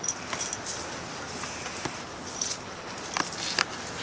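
A pit bull leaping at and tugging a rope toy on a spring pole, making a few scattered light clicks and jingles over a steady hiss.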